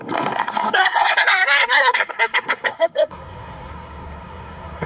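A brief noisy clatter, then a young person's high-pitched shriek lasting about two seconds, its pitch wavering rapidly up and down. After that comes the steady hum of a large indoor room with a faint steady tone, and a sudden loud noise near the end.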